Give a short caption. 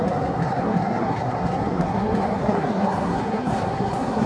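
Class 47 diesel locomotive running, a steady engine drone.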